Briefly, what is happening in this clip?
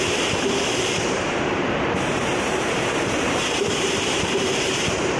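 Fully automatic foil transfer machine for cylindrical containers running continuously with a steady hiss.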